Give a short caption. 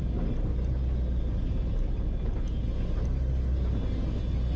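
Excavator's diesel engine running steadily while working, heard from inside the cab: a constant low drone.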